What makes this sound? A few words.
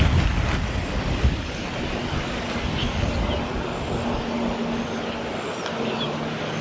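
wind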